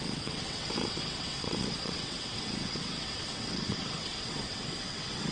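A cat purring close up, faint and steady, pulsing with each breath while it nuzzles against a person's hand.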